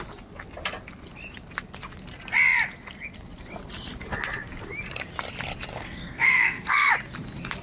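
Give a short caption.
A flock of house crows cawing, short harsh caws from many birds scattered through the whole stretch, often two or three in quick succession.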